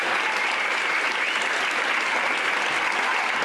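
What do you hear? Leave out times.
Audience applauding and cheering, loud and steady, with a few shouted whoops over the clapping.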